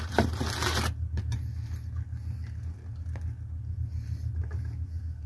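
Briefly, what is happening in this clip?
A man quietly chewing a bite of mint and chocolate fudge, over a steady low hum.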